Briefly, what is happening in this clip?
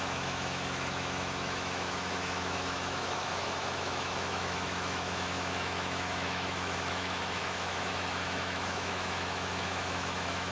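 Laser 230 aerobatic monoplane's piston engine and propeller running in flight, heard on board over heavy rushing airflow. The engine note steps up and down several times as the plane manoeuvres.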